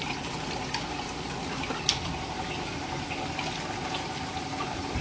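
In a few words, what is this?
running water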